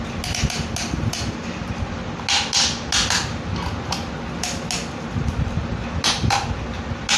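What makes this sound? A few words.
piston ring compressor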